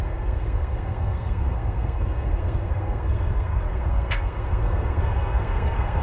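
Boeing 767-300ER's twin turbofan engines at takeoff power during the takeoff roll: a deep, steady jet roar that grows gradually louder as the airliner comes down the runway toward the listener, with a faint whine coming in near the end. A single sharp click about four seconds in.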